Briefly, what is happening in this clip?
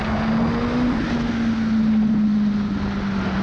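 Suzuki GSX-S750's inline-four engine running at speed, heard from the rider's seat.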